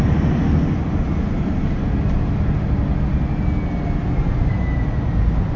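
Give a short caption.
Hino Blue Ribbon City Hybrid bus under way, its diesel engine and drivetrain running with a heavy low rumble.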